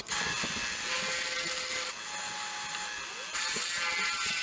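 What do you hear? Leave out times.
Benchtop drill press bit cutting into a steel bar held in a drill press vise.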